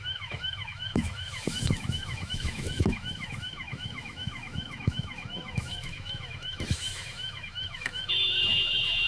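Police car siren on a fast yelp: a rising wail repeating about four times a second. Two sharp knocks come through it, about a second and two and a half seconds in, the second being the loudest sound. Near the end a steady higher tone sounds for about a second.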